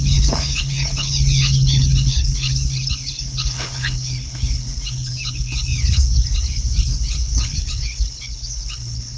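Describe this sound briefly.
Open-air wetland ambience: many small birds chirping over a steady high insect hiss.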